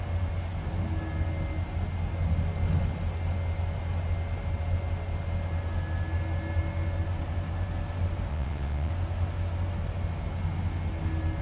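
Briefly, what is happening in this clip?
Interior noise of a New Routemaster diesel-electric hybrid double-decker bus on the move: a steady low drone from the drivetrain and road.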